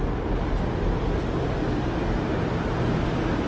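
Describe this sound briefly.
Busy street ambience: steady traffic noise from passing motorbikes and vehicles, with voices of people nearby.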